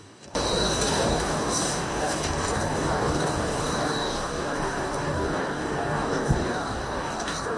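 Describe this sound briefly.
Tram passing close by on its track.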